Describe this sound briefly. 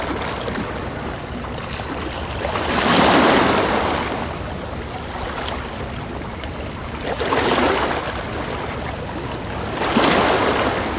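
Ocean waves breaking on a shore.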